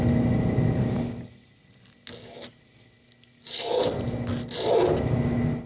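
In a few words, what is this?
file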